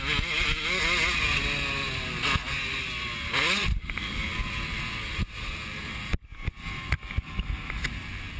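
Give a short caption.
KTM motocross bike engine, heard close up.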